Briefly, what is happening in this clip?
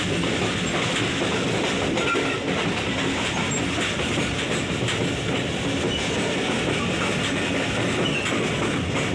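Train running steadily at speed, heard from aboard: continuous noise of the wheels on the rails and the moving carriage.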